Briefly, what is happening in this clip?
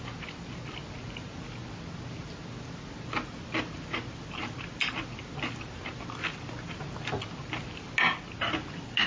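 Close-miked mouth sounds of a person chewing a spoonful of ackee and rice.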